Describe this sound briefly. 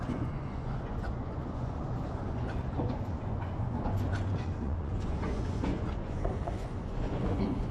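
Steady low outdoor rumble of road traffic and wind on a body-worn microphone, with a few scattered light clicks as a bicycle is wheeled along.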